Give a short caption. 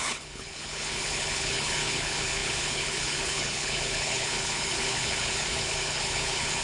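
Handheld plumbing torch burning with a steady hiss as it heats a copper sweat joint being soldered.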